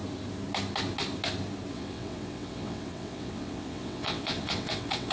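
Small brass hammer (mekugi-nuki) tapping on a katana's handle to drive out the retaining peg: four sharp taps about half a second in, then seven more in a quick run near the end.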